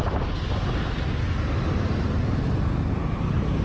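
Wind buffeting the microphone over the steady running of a motor scooter's engine while riding, with the rumble of traffic around it.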